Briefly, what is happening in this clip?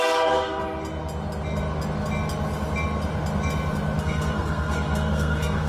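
Freight diesel locomotive's multi-chime air horn blowing the grade-crossing signal.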